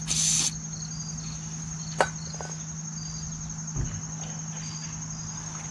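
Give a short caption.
A series of short hissing sprays from an aerosol contact cleaner fired through a straw nozzle into a carburetor's small passages, blowing them clear.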